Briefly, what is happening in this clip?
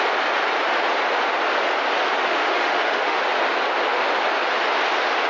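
Sea surf breaking and washing up a sandy beach, heard as a steady rushing hiss of waves.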